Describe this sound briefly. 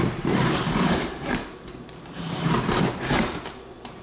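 A large cardboard shipping box knocked and shifted about on a counter.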